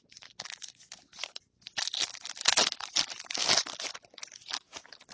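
Foil wrapper of a trading card pack being torn open and crinkled by hand: a run of irregular crackling rustles, sparse at first and densest in the middle.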